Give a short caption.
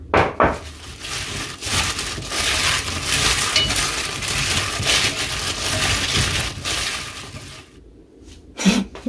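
Kitchen handling sounds while preparing food in a pot.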